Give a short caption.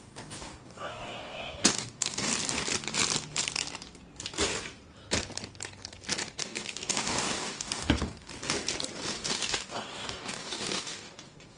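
Plastic wrapping and foam packing sheets rustling and crinkling as boxed gaming-chair parts are handled inside a cardboard carton. It comes and goes irregularly.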